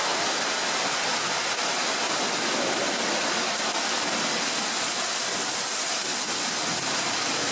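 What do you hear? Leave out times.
Heavy storm rain pouring down steadily, an even rushing hiss.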